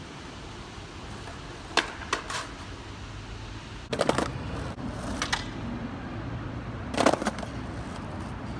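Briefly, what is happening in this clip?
Skateboard wheels rolling on concrete with a steady rumble.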